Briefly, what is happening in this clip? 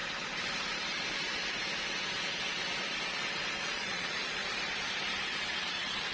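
Homemade band sawmill running steadily, its motor and band blade making a continuous noise.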